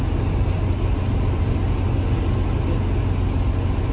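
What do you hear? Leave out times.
Mercedes-Benz OM926 inline-six diesel of an OH1830LE bus, heard inside the passenger cabin, running steadily under way.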